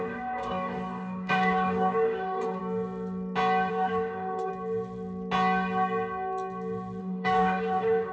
Rue Alphonse Foucault, Senonches, France - Senonches - Église Notre Dame
Senonches (Eure-et-Loir)
Église Notre Dame
volée Tutti - 3 cloches